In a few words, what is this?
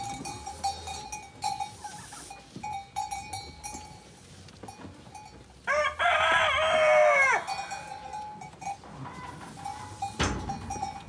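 farm animals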